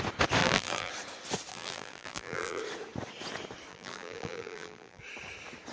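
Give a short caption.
A man's heavy breathing as he hurries uphill on foot.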